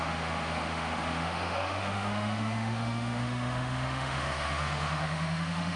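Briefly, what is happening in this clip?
RED V12 twin-turbo diesel engine of an Air Tractor 301 crop duster, running and turning its propeller, with a thin high whine above the engine note.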